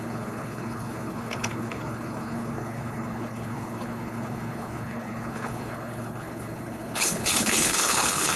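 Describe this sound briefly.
MIG (wire-feed) welder arcing in three bursts.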